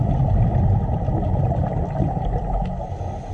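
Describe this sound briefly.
Scuba diver breathing through a regulator, heard underwater through a camera housing.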